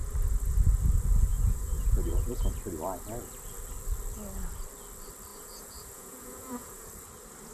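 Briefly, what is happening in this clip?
Honeybees buzzing around an open hive while its frames are lifted out.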